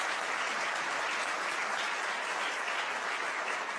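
Audience applauding steadily: a dense mass of handclaps from a room full of people.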